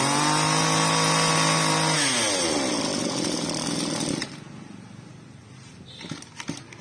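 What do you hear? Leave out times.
Small two-stroke engine of a straight-shaft brush cutter running.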